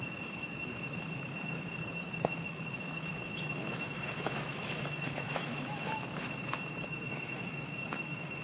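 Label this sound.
insects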